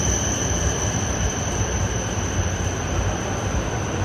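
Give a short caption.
A Tohoku Shinkansen train, an E6 set coupled to an E5 set, rolling in along the platform with a loud, steady rumble and rush of wheels and air.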